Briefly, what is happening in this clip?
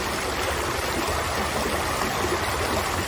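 Shallow rocky stream running over stones, a steady babbling rush of water with no letup.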